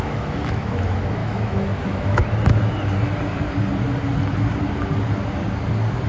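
Steady low outdoor rumble with a hum in it, broken by two sharp clicks a fraction of a second apart about two and a half seconds in.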